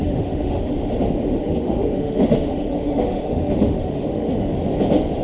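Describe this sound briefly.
Diesel railcar running at speed, heard from inside the passenger cabin: a steady low rumble of engine and wheels on rail.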